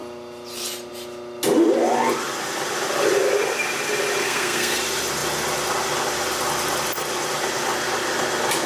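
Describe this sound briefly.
Drill press running a twist drill into an aluminium block.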